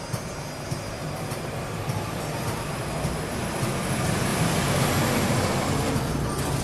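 A vehicle passing on the street: a loud rumble that swells to a peak about four and a half seconds in, then eases off.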